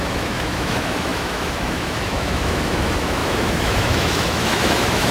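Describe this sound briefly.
Rough inlet waves churning and breaking, with wind buffeting the microphone.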